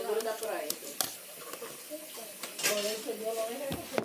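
Children's voices, low and indistinct, over a crackling rustle from a handheld phone or camera being moved about, with a sharp knock about a second in and another near the end.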